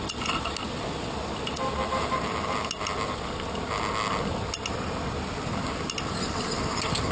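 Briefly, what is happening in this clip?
City street traffic heard from a bicycle's handlebar camera.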